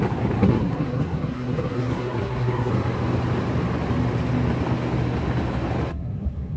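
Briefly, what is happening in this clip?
Car engine and road noise heard from inside the cabin while driving, a steady hum with the engine note climbing in pitch a few times as the car accelerates. The sound changes abruptly a few times as the clips cut.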